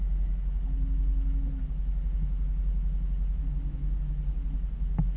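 Small outboard motor running steadily at low speed, a low rumble with a faint hum over it. A single sharp click sounds near the end.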